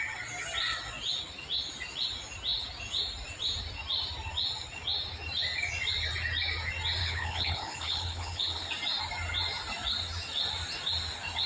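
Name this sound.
bird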